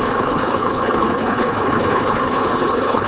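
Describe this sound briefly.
Drill press running, its twist drill boring down into a wooden block and throwing out chips: a steady whine over a low motor hum.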